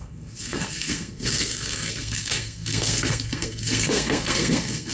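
Bubble-wrap packaging crinkling and crackling as it is cut with scissors and pulled open by hand, starting about half a second in, with a few sharper snaps about three and a half seconds in.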